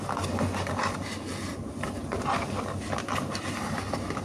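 Fingers picking and prying at the tuck flap of a small cardboard box, giving faint, scattered scrapes and clicks of card.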